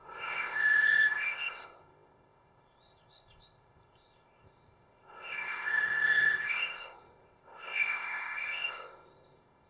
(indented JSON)
{
  "title": "Třeboň, Czech Republic - Local brewery in Trebon",
  "date": "2009-05-03 10:51:00",
  "description": "The sound of beer being cooked?",
  "latitude": "49.00",
  "longitude": "14.77",
  "altitude": "433",
  "timezone": "Europe/Prague"
}